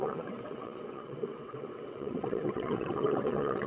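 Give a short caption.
Scuba regulator breathing recorded underwater.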